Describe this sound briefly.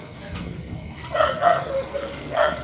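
Rooster crowing.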